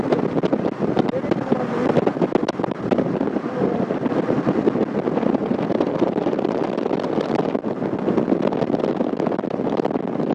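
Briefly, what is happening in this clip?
Car travelling at highway speed, heard from inside the cabin.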